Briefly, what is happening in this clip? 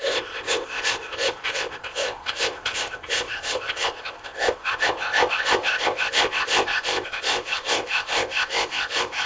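Coarse half-round hand file rasping back and forth over the parting line of a flywheel casting, a quick, even run of strokes with a couple of brief pauses. This is the filing that flattens the casting ridge.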